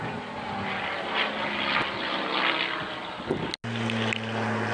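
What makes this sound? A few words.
propeller aircraft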